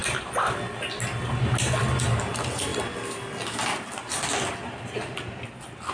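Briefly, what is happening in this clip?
A person eating chow mein noodles up close: wet slurping and chewing mouth sounds, with scattered sharp clicks of a fork against the foil-lined plate.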